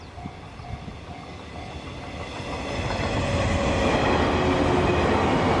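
A level-crossing warning bell ringing at about two strokes a second, then the 485-series electric train passing close by, its wheel and running noise building over a couple of seconds to a loud steady rumble with a faint hum.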